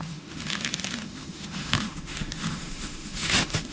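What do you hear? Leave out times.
Rustling and crackling of forest-floor litter (leaves, moss and twigs) in irregular bursts, with a few sharper snaps.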